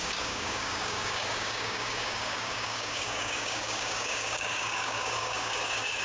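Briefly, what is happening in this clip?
Hoshizaki IM-95M cube ice maker running: a steady mechanical hum and rattle from inside the machine.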